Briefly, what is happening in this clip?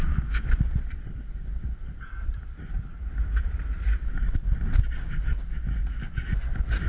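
Wind noise on a body-mounted camera's microphone while snowboarding downhill, with the board scraping over snow.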